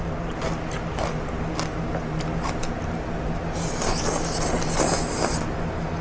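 Pho rice noodles slurped in one hissing pull of about two seconds, starting just before the middle. Small clicks of chopsticks and a spoon on the bowl and mouth sounds come before and after it.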